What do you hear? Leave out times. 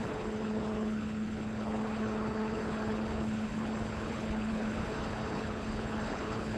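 Electric motor and propeller of a Pelikan Gama 2100 RC electric motor glider, heard from a camera on the airframe.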